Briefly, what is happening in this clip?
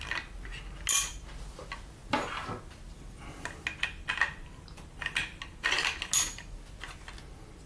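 Crossbow bolts being fitted into a plastic crossbow magazine by hand: irregular sharp clicks, taps and rattles of hard plastic and bolts.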